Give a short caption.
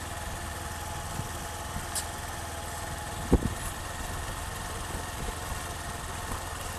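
Motorcycle engine running steadily at low speed.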